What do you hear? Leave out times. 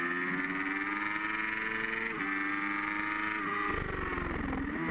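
Suzuki GSX-R 600 inline-four engine at high revs on a fast track lap.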